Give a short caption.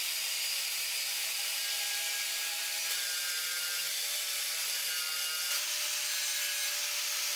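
Workshop tools at work on an old door lock.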